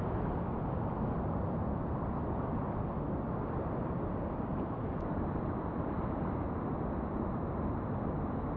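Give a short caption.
Whitewater rapids rushing steadily around boulders, heard close up from a kayak in the rapid.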